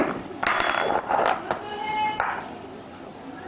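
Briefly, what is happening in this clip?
Steel hollow leather punches clinking against the wooden worktable and each other as they are picked up and set down, mixed with sharp clicks of a punch pressed by hand through leather. About a dozen irregular clicks and clinks.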